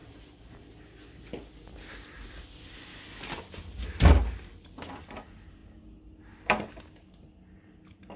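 A cupboard door being opened by its knob: a heavy thump about halfway through, then a sharp click about two and a half seconds later, with a few fainter knocks around them.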